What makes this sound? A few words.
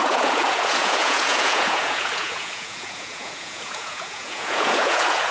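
waves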